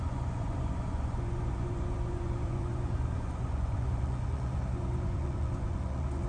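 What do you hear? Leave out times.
Cessna 170B's engine and propeller heard from inside the cockpit on a night landing.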